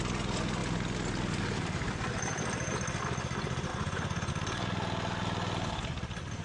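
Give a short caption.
Small engines of a mini bike and a go-kart running as they ride in over gravel.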